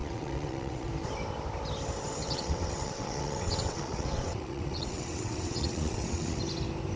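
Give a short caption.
2012 Ford F-250's gasoline engine idling with a steady hum, its pitch stepping slightly a few times.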